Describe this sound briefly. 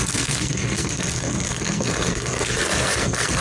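Clear plastic protective bag around a laptop crinkling as hands handle and shift it.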